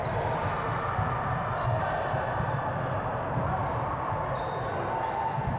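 Gym noise during an indoor volleyball game: a steady din with several short high-pitched squeaks, typical of sneakers on a court floor, and the thud of the ball being hit or bounced.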